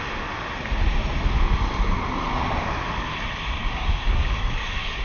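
Wind buffeting the microphone with a low, flickering rumble, over a steady rushing hiss that swells a little about half a second in.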